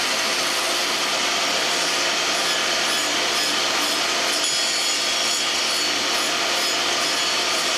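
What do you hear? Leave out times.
Table saw starting up.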